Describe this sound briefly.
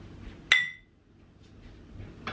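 Kitchen utensils clinking against cookware while cooking.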